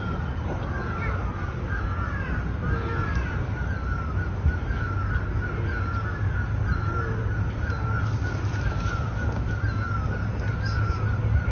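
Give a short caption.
Birds calling and chattering without a break.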